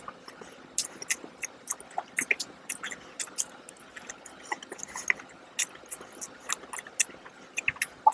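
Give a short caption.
Close-miked chewing and mouth sounds of someone eating a frosted donut.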